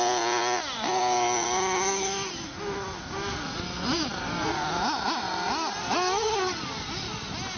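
Several nitro RC buggies' small two-stroke glow engines racing, their high-pitched whine rising and falling as the throttles open and close, with more than one engine often heard at once.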